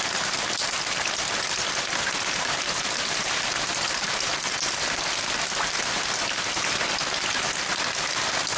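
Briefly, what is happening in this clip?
Steady rain falling: an even hiss with many individual drops ticking through it.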